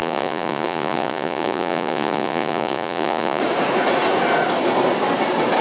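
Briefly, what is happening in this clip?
Yoro Railway electric train running at steady speed, heard from inside the rear car.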